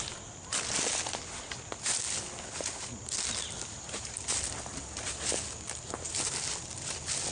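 Footsteps walking through dry leaf litter and undergrowth on a forest floor: irregular crunching and rustling steps at a walking pace.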